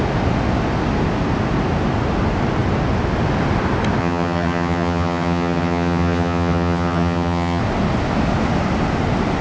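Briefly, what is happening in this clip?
King-tide ocean surf.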